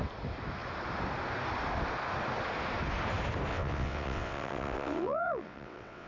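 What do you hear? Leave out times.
Rushing river water around a kayak, with wind buffeting the microphone.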